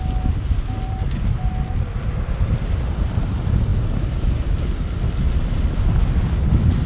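Wind rushing over the microphone in paraglider flight. In the first two seconds a variometer gives three short beeps, evenly spaced about three quarters of a second apart, a sign of climbing in lift.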